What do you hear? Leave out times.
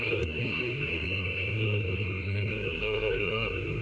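YCF 125cc single-cylinder four-stroke pit bike engine at full throttle on track, its pitch climbing through each gear and dropping back at every upshift.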